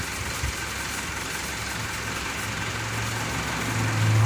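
Dump truck engine running steadily with the tipper bed raised while unloading sand, its low hum growing louder toward the end before easing off.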